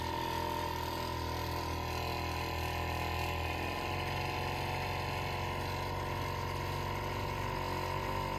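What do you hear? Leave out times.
1948 Evinrude Sportsman 1.5 hp two-stroke outboard motor running steadily, pushing a small boat along.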